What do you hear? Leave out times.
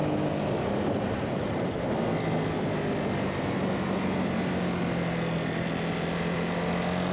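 Ducati Hypermotard 939's L-twin engine running at speed on track, under heavy wind rush.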